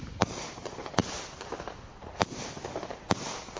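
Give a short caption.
Consumer aerial fireworks going off.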